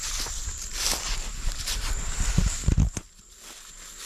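Footsteps and rustling through grass with bumps of handling, the loudest thumps about three seconds in, then quieter. A steady high insect drone runs underneath.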